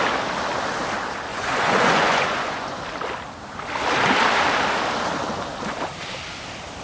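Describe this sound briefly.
Sea surf.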